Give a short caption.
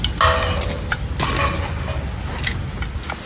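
A whole chicken in a wire frying basket deep-frying in hot oil.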